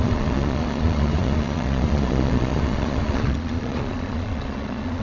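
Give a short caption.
Freightliner Cascadia semi truck's diesel engine idling steadily.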